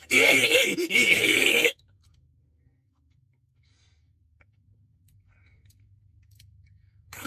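A man's loud, rough, drawn-out groan while eating ice cream, about a second and a half long. Then a faint low steady hum, and a short hummed 'mm' near the end.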